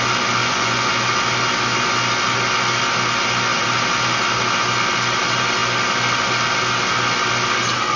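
12-volt DeWalt cordless drill running steadily with a high whine, driving a tiny 1/16-inch bit through a small metal pin. The motor cuts off abruptly near the end.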